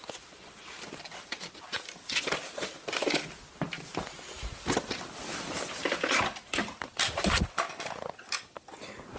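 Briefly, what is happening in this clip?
Handling noise from VHS tapes and their plastic cases being picked up and moved: quiet rustling broken by scattered clicks and knocks.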